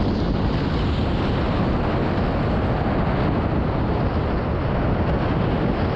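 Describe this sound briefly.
Strong wind buffeting the on-board microphone and water rushing past the hulls of a Nacra 20 beach catamaran sailing fast in a big breeze. The sound is steady, loud and unbroken.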